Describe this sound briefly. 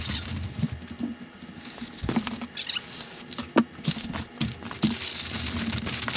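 Stiff butcher paper rustling and crinkling as it is folded and wrapped around a brisket, with hands pressing and smoothing it. A few sharp knocks on the counter.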